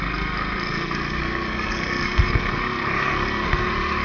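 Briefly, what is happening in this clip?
Go-kart motor running steadily, heard from on board, its pitch slowly rising and falling as the kart speeds up and slows through the corners, with scattered short knocks.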